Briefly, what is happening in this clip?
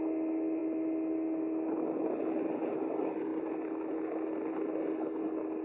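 Sea water splashing and gurgling around a motorboat's hull.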